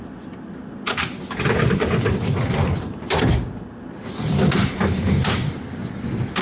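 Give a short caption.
Hard knocks, clicks and scraping as the aluminium side rail of a retractable tonneau cover is worked back into place along a pickup's bed rail, in irregular clusters with short pauses between them.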